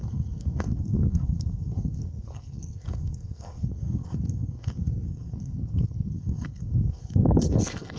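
Footsteps along a dirt and gravel path, with a heavy, uneven low rumble of wind on the microphone and a louder gust near the end.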